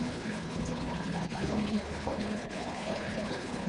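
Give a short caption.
Aquarium water bubbling and splashing steadily at the surface, where the tank's aeration keeps the surface churning.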